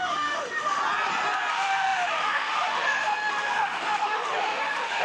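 Football spectators shouting and cheering, many voices at once, rising sharply just after the start and staying loud, as a player breaks through on goal.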